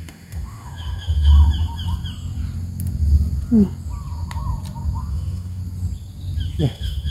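Birds calling: runs of short, quick, high chirps that come and go several times, and a few short falling calls, over a low rumble. Faint snaps of chili stems being plucked by hand.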